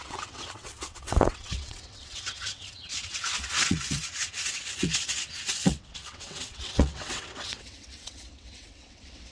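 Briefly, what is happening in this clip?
Baking paper and aluminium foil rustling and crinkling as they are folded by hand around a raw cow's head.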